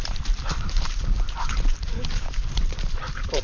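A camera worn on a walking dog: a steady low rumble from its moving body and the mount, with a quick run of small clicks and taps from its steps through grass and dry leaves.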